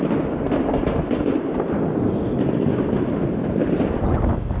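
Fireworks and firecrackers going off from all around without pause: countless overlapping bangs and crackling pops.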